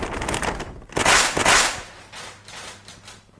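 Brown paper bag crinkling and rustling as it is opened and handled, loudest about a second in, then dying away in a few softer crinkles before it stops near the end.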